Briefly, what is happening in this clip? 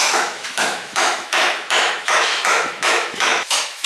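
Hatchet chopping again and again into a palm trunk, stripping off its fibrous bark.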